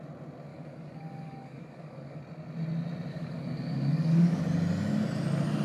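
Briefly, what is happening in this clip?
Duramax V8 diesel pickup with a 5-inch MBRP exhaust driving by with its plow.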